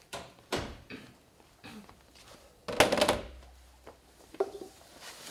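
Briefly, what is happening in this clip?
A person arriving and sitting down at a desk: a few knocks.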